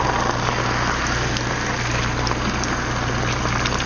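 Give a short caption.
Beaten egg sizzling and bubbling in a hot stainless-steel frying pan while chopsticks twist it into a tornado omelette, over a steady low hum.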